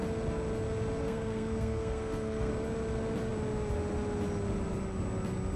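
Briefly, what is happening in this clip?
Electric motors and propellers of an RC model aircraft, heard from its own onboard camera: a loud, steady whine over a rushing noise.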